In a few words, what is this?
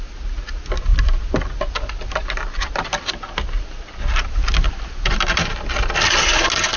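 cat claws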